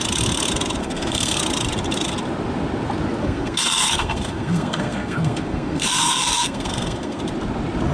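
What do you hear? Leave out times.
Heavy fishing reel under load in a fight with a large fish.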